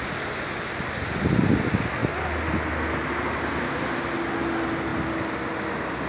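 Steady rush of floodwater on a flooded street, with a brief louder rumble about one and a half seconds in. From about two seconds on comes the steady low hum of a bus engine as the bus ploughs through the water.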